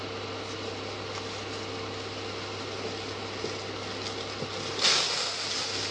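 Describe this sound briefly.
A steady low hum runs under the handling of a plastic bag.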